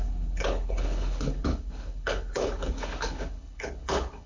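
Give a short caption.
A metal paint can's lid being pried open with a tool worked around the rim: irregular metallic clicks and taps, a few louder than the rest, as the lid loosens and is lifted off.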